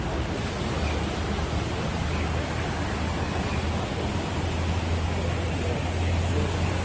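Steady rushing of water falling from an artificial rockery waterfall, an even hiss with a low rumble underneath.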